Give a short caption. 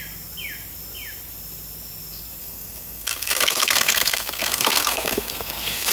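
A bird sings a quick run of about seven short falling notes over quiet woodland.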